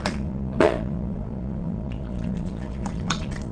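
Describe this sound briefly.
Sunscreen being dispensed and applied by hand: a handful of short, sudden handling sounds.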